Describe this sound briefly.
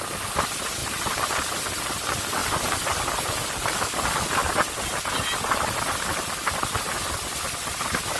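Speed boat under way on the river: a steady rush of water past the hull, without a break.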